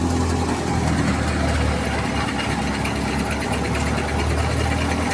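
Tractor-driven wheat thresher running: the tractor's engine hums steadily under load beneath the even noise of the threshing machine and blowing chaff.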